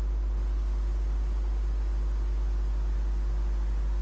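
Steady low electrical hum with faint hiss, unchanging throughout, with no clicks or beeps from the radiometer.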